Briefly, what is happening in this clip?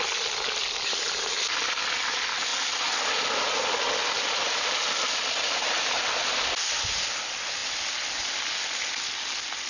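Pork and beef chunks sizzling in hot sunflower oil in a cast-iron kazan, a steady loud hiss. The immediate, vigorous sizzle shows the oil is hot enough to sear the meat.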